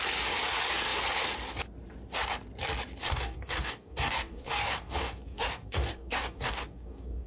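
Gloved hand tossing and mixing fish-sauce-dressed bomdong (spring cabbage) leaves in a glass bowl: a dense, continuous rustle and crunch of leaves for about two seconds, then separate short rustles a couple of times a second as the mixing slows, fading near the end.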